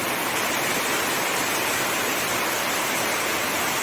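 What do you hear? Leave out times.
Heavy rain pouring down steadily, a dense, even hiss.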